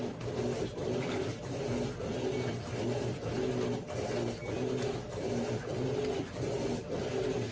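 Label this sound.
washing machine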